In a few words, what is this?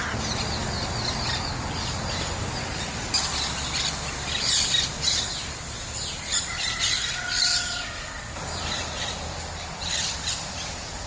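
bird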